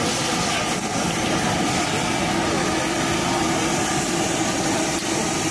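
Steady roar of a high-pressure gas burner under a large iron kadhai, over the hubbub of a busy street.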